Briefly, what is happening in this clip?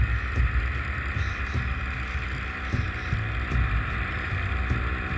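Paramotor engine and propeller running steadily, with wind buffeting the microphone; the engine note slowly grows louder.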